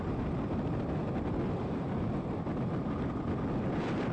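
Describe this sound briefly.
Motorcycle riding at road speed: the engine running steadily under a constant rush of wind on the microphone.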